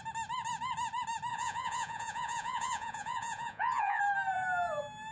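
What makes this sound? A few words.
dog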